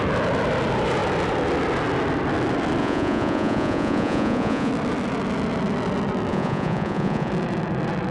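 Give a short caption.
Eurofighter Typhoon's twin EJ200 jet engines in full afterburner as it climbs steeply away after take-off: a loud, broad jet rumble with a falling, phasing whoosh.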